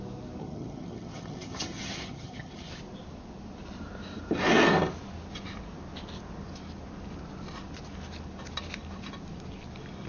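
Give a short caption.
Corn tortilla tacos being picked up and handled on a clay plate: crackling, rustling and scraping.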